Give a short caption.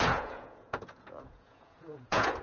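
Shotgun blasts.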